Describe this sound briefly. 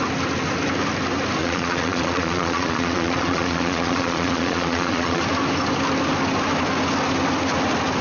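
Yanmar AW82GV rice combine harvester's diesel engine running under load as it cuts rice: a steady engine hum under a broad mechanical rush, growing louder as the machine comes closer.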